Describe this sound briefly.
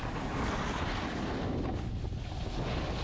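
Wind rushing over a camera's microphone while riding down a groomed ski trail, with the hiss of edges scraping the snow swelling and fading with each turn.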